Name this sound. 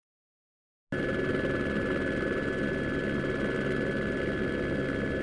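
beeps, engine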